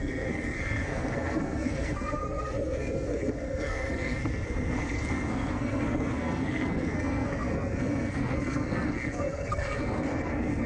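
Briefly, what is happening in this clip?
Electric tram running steadily along its track, heard from a camera on its roof-mounted trolley pole: a continuous rumble with a steady hum over it.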